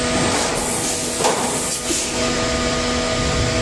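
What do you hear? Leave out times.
PP plastic thermoforming machine running through its forming and cutting cycle: a steady mechanical hum.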